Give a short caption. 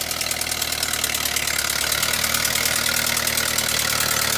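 Allis-Chalmers WC tractor's four-cylinder engine running as it plows snow with a front blade, its steady note growing louder as the tractor comes closer.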